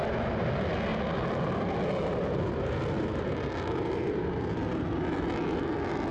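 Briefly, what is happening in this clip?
Loud, steady jet noise from an F-16 fighter's General Electric F110 turbofan as the jet passes overhead and climbs away.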